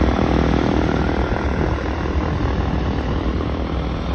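Steady low rumble with an engine drone whose pitched hum fades out about a second in.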